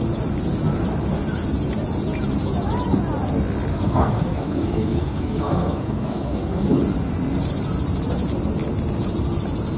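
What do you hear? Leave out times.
A steady, high-pitched chorus of summer insects droning without a break.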